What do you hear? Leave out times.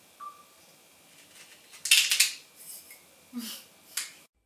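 Dishes and cutlery clinking and clattering on a dining table: a handful of short separate knocks and clinks.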